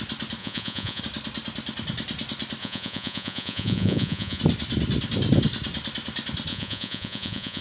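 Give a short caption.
An engine running steadily, with louder low rumbles several times.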